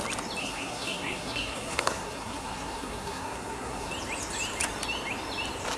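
A songbird sings two quick phrases of short chirps, the first just after the start and the second a little past three and a half seconds in. Under it runs a steady low background rumble with a faint steady hum.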